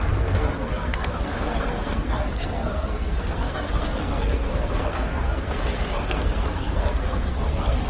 Rheinboulevard, Deutz, Köln - evening ambience at river Rhein
not yet finished Rheinboulevard, a large terrace alongside river Rhein, between Deutzer and Hohenzollern bridge. People enjoying sunset
(Sony PCM D50, Primo EM172)